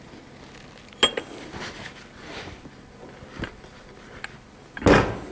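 A Muncie PTO unit's aluminium gear case being handled on a workbench: a sharp metallic clink about a second in and a few faint taps, then a single heavier thud near the end as the unit is set down.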